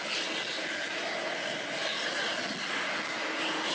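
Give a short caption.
Jet engines of a Boeing 777-200ER airliner heard from a distance as it comes in on final approach and lands: a steady jet rush with a thin high whine.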